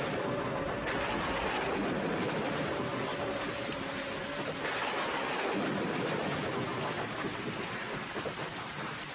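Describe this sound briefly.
Rain falling, with thunder rumbling in swells, on a film soundtrack.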